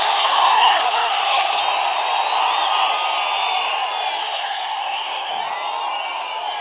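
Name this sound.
crowd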